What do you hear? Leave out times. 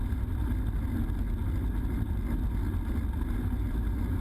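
Wind buffeting a GoPro camera's microphone on a moving bicycle.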